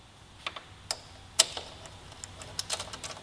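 Hand ratchet clicking as it spins a nut onto the upper shock-mount bolt. A few separate clicks come first, then quicker, uneven runs of clicks from about halfway through.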